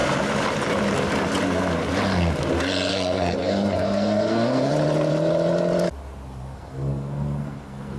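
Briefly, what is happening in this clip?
Two rally cars on a loose gravel stage: a Fiat Grande Punto rally car accelerates away.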